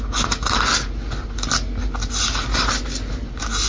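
Thin Bible pages rustling faintly as they are turned, with a few short crisp flicks.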